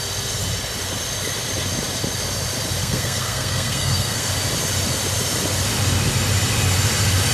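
CSX diesel freight locomotives running as the train approaches: a steady low engine drone that grows steadily louder.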